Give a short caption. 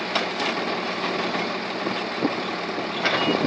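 Diesel engines of a farm tractor and a backhoe loader running steadily at an earthworks dig.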